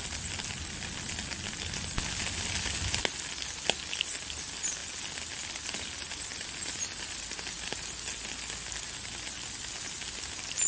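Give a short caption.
Steady rain with a hissing patter and scattered louder close drips.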